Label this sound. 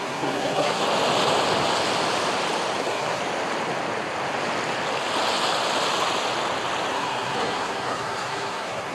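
sea waves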